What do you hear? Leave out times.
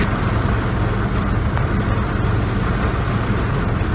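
Steady rain on a car's windshield heard from inside the car, with a low steady hum of the vehicle underneath.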